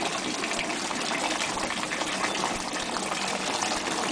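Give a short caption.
Pond water spraying out of the PVC pipe's fittings and splashing down through a plastic net pot into the tray below: a steady rushing, splattering water sound.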